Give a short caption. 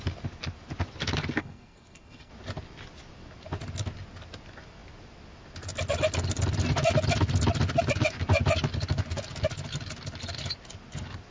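Small plastic RC roof-rack parts being handled and fitted, with small screws driven by a hand screwdriver: scattered light clicks, taps and rattles.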